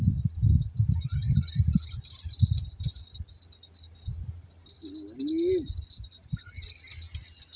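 Steady high buzz of insects, with uneven low wind rumble on the microphone and light clicking; a short low voice-like hum rises and falls about five and a half seconds in.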